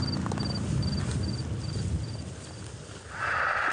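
A cricket chirping in short trills of three or four quick pulses, a couple of chirps a second, fading out about two and a half seconds in. Near the end a steady hiss sets in suddenly.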